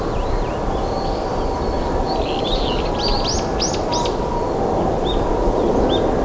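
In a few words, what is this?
jet airliner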